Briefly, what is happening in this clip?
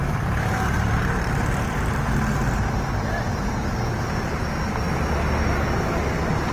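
Ford farm tractor's diesel engine running steadily under heavy load as it pulls an overloaded sugarcane trolley, its front wheels lifting off the ground.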